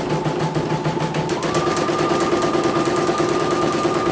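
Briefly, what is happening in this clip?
CNY portable computerized embroidery machine stitching a design: a rapid, even needle clatter over a motor whine.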